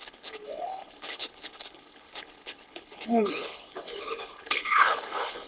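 A metal ladle stirring and scraping a wet taro-stem and roselle-leaf mixture in a metal wok. The scrapes come in a run of loud strokes from about halfway in, after a quiet start.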